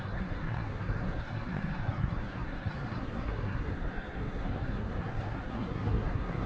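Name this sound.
RC crawler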